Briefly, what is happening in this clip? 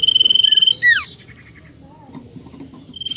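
Iora (cipoh) singing.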